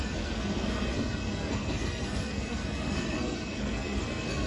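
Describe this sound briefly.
Union Pacific freight train of boxcars rolling past a grade crossing.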